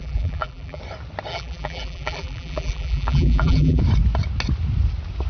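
Wooden spatula clicking and scraping against a plate as chopped spring onion and chili are pushed into a wok of soup, then stirring in the wok. There is a louder low rumble about halfway through.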